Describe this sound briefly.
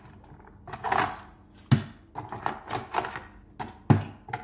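Hard plastic toy trains and a toy coach being handled on a table: scattered clicks, taps and knocks.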